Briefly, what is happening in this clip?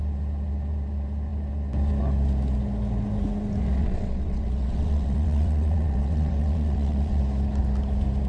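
Talbot Talisman motorhome driving, its engine and road noise running steadily.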